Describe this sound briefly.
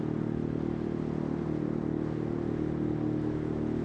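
A boat's engine running steadily.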